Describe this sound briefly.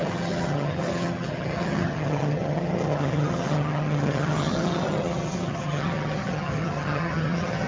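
Several autocross race cars' engines running hard around a dirt track, overlapping, their pitch rising and falling as the cars accelerate and lift off.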